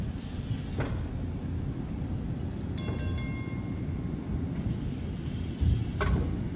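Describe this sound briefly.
PCC streetcar rolling slowly past on its track: a steady low rumble that grows a little louder as it comes close, with scattered clicks and knocks from the wheels on the rails.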